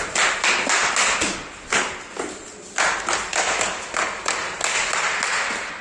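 Footsteps of someone in slippers (chappals) walking quickly down concrete stairs and onto pavement: a string of sharp, irregular slaps, about three a second.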